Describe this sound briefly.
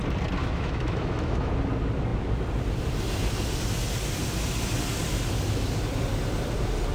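Automatic tunnel car wash heard from inside the car's cabin: water spray and foam beating on the windshield and roof, with cloth brushes rubbing over the glass, a steady dense wash of noise with a heavy low rumble.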